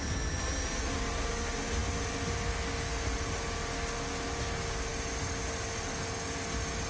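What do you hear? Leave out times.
Onboard sound of a 500-size RC UH-60 Black Hawk scale helicopter: a steady, high mechanical whine from its motor and gears over a low rumble.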